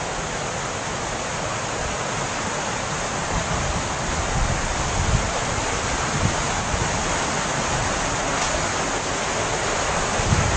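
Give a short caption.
Waterfall crashing into its plunge pool.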